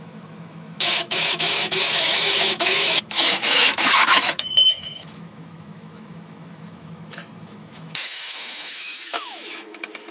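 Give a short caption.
Angle grinder cutting thin stainless steel sheet.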